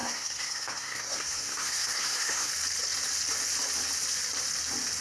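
Chopped onions, peanuts and green chillies sizzling in hot oil in an aluminium kadai, a steady hiss that swells a little about two seconds in. A metal spoon scrapes the pan now and then as the mixture is stirred.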